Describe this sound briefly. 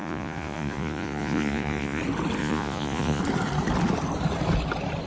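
Water running and trickling in a small stone-lined irrigation channel.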